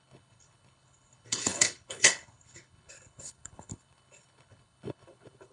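Hands handling the LEGO plastic parts and pneumatic tubing. There is a loud rustling scrape about one and a half seconds in, then scattered light plastic clicks.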